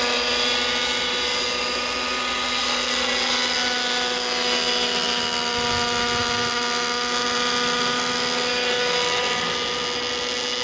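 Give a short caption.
Align T-Rex 600 nitro RC helicopter in forward flight: its OS 55 two-stroke glow engine and rotor give a steady high whine. The whine swells and fades and bends in pitch as the model passes back and forth.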